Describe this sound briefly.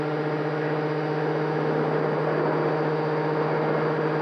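The RC airship's small electric motors and propellers humming steadily, heard from its onboard camera.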